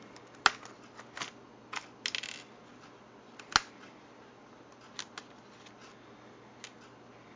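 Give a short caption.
Irregular sharp clicks and taps of small metal screws and a screwdriver as the screws along the top edge of a Dell Latitude D430 laptop keyboard are taken out.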